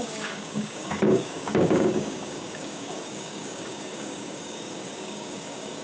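Water running steadily from a handheld shower sprayer into a bathtub. There are two brief knocks a little over half a second in, as the metal sprayer head is set down in the tub.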